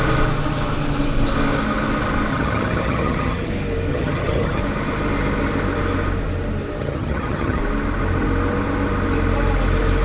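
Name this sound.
bus engine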